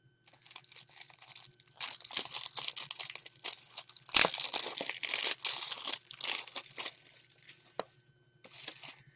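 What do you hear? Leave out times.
Plastic shrink-wrap being torn and crinkled off a Blu-ray case, in irregular spells of crackling.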